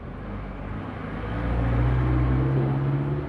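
A motor vehicle passing by: its low engine hum swells to a peak about halfway through, then fades.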